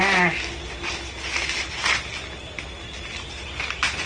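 A goat bleats once, a short quavering call at the very start. Dry corn husks rustle and crackle faintly as cobs are stripped by hand, with one sharper crack about two seconds in.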